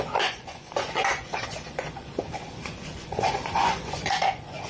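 Cardboard box and plastic packaging being handled and opened, with rustling and a few sharp clicks and knocks, the loudest about half a second in, just over a second in and near the end.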